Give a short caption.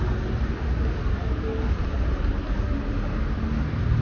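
City street ambience: steady traffic rumble without distinct events.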